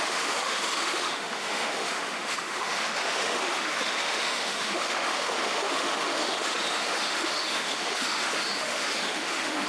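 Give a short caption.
Water washing and lapping close by, a steady rushing, splashing noise that swells and eases.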